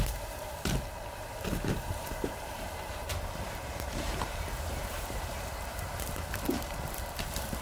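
Instant noodle broth boiling in a large pan, with a steady low bubbling and faint crackles. A few knocks in the first two seconds, the first the loudest, as the noodle blocks are handled.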